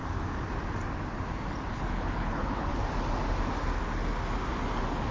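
Steady street traffic: cars passing on the road close by, a continuous wash of tyre and engine noise.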